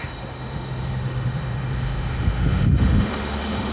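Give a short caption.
Freight train's container flat wagons rolling past, with wheels clacking over the rail joints and a steady high-pitched wheel squeal.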